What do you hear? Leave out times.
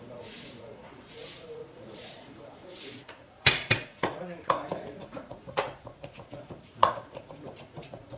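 Kitchen knife chopping shallots and red chilli on a wooden chopping board.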